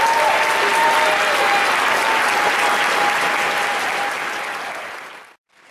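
Audience applauding after a eulogy. The clapping fades over the last second or so and cuts off abruptly near the end.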